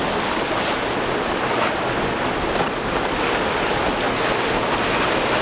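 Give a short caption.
Rough ocean surf and rushing, churning water with wind on the microphone, and the outboard motors of center-console boats running through the waves.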